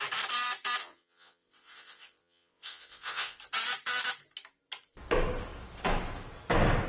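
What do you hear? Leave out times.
Scattered clicks and knocks of metal hardware and timber as a wooden staircase is handled and fitted at its metal pivot brackets, with a few short, louder rattling bursts.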